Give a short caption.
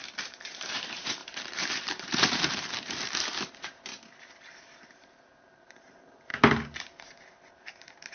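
A small clear plastic bag and its wrapping crinkling and rustling as they are opened and handled, in two long spells with scattered crackles between.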